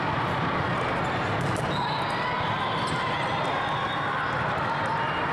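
Steady din of a large sports hall full of volleyball play: many voices at once, with volleyballs being hit and bouncing on the court in short sharp knocks.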